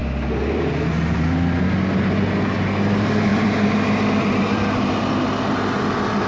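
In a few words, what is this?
wheel loader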